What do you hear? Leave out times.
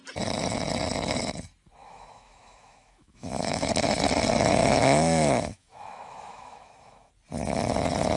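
A sleeping cat snoring.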